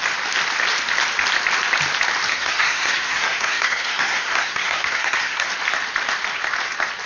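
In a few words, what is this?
applause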